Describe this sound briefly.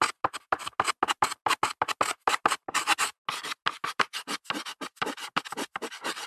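Chalk scratching on a blackboard in runs of quick, short strokes, broken a few times by brief silences.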